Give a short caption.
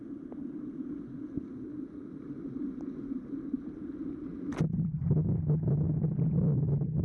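Shallow river rapids rushing, heard with the camera at the water's surface.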